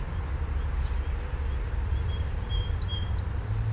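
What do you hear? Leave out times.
A low steady rumble that slowly grows louder.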